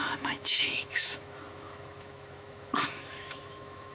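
A woman's breathy, mostly silent laughter: a few short hissing breaths in the first second or so. Then a single sharp knock about three seconds in.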